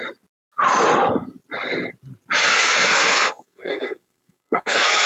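A man breathing hard from exertion: about six forceful breaths in and out, each up to about a second long, with short silent gaps between.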